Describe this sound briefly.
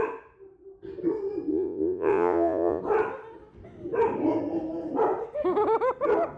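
Large Cane Corso dogs barking: deep barks in quick runs, one after another.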